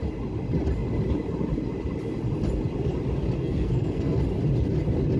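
Passenger train rumbling slowly over the rails as it pulls into a station, with occasional faint clicks from the wheels.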